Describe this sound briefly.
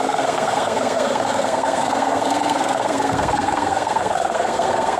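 Sendaren, the bow-string hummer on a black gapangan kite, droning steadily and loudly in the wind with a fast buzzing flutter.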